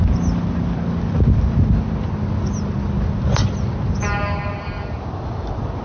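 A golf driver striking a teed ball: one sharp crack, by far the loudest sound, about three and a half seconds in. A short held tone with many overtones follows for about a second, and small birds chirp faintly now and then.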